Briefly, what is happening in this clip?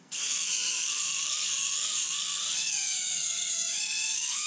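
Axial Capra 1.9 RC rock crawler's electric motor and gear drive whining in bursts as the throttle is worked, the pitch wavering up and down with speed.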